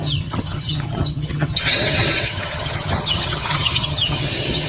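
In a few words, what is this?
pouring water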